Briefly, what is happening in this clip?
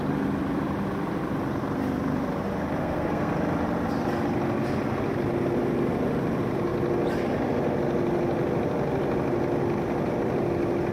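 Senden profile sanding machine running under power, its electric motors and dust-extraction fan making a steady mechanical hum with several held tones.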